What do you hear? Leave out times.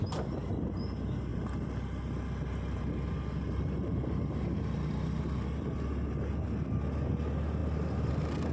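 Honda Activa scooter ridden along a road.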